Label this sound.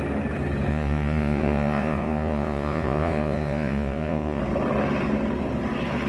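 siren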